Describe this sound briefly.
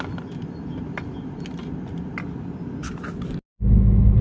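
Sharp little clicks and knocks of jars and food packets being handled in a plastic crate, over a steady low background rumble.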